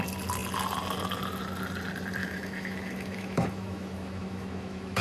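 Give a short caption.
Liquid poured into a vessel.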